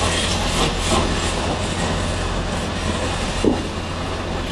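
Motor-driven wood lathe running with a steady low hum while a hand-held gouge cuts a spinning wooden charpai leg, giving a continuous rough scraping of wood being shaved. One short sharp sound about three and a half seconds in.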